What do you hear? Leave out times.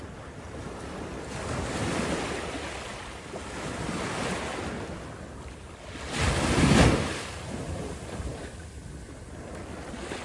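Small waves lapping and washing at the water's edge, with wind buffeting the microphone.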